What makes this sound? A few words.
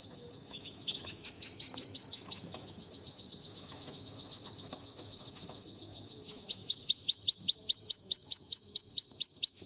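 duckling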